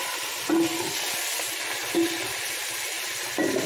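Fresh spinach wilting in hot olive oil in a pot, sizzling steadily as it is stirred with a nylon spatula, with three brief scrapes of the spatula against the pan.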